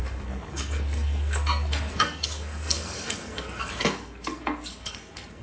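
Spoons and chopsticks clinking and scraping against ceramic bowls and a metal tray during a meal: scattered short clinks, some with a brief ring. A low rumble, the loudest sound, runs through the first half.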